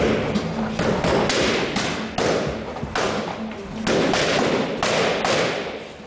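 Boxing gloves hitting focus mitts: about a dozen sharp smacks, some in quick combinations, echoing in the gym.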